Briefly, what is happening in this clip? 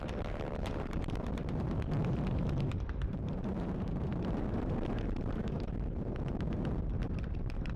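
Loud battle-reenactment din: a WWII warbird's engine running low over the field amid rapid crackling pops of blank gunfire, with wind buffeting the microphone.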